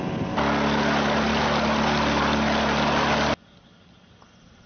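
Motorboat engine running steadily under way, its even drone mixed with wind and water rushing past. About three seconds in it cuts off abruptly to quiet.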